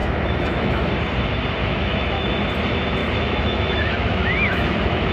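Diesel engine of an SCT class diesel-electric locomotive running with a steady low drone as the locomotive moves slowly along the track.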